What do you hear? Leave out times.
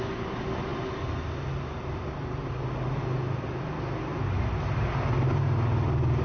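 Aluminium three-bladed fidget spinner whirring as it spins in the hand on its bearing.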